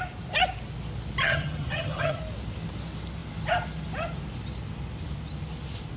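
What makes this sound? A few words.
dog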